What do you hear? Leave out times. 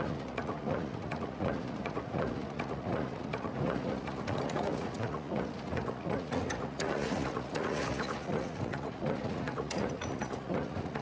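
Forging hammer working a red-hot axe head between its steel dies in a forge shop: a dense, unbroken clatter of metallic knocks and clanks over a steady low noise.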